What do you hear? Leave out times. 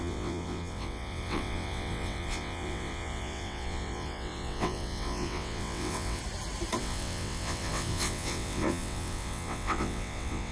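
Steam hissing steadily from a small narrow-gauge steam locomotive.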